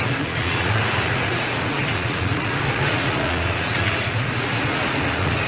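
Air rowing machine's fan flywheel whirring under hard rowing, its low drone swelling and easing with the strokes.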